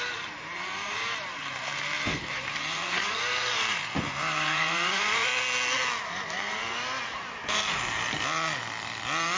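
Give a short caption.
Tamiya TG10 Mk1 radio-controlled car's small two-stroke nitro engine revving up and down again and again as the car is driven.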